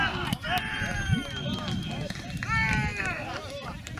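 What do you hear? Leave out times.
Several men shouting and yelling in celebration of a goal just scored.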